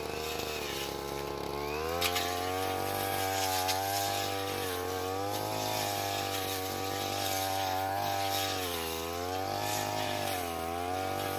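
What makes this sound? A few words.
brush cutter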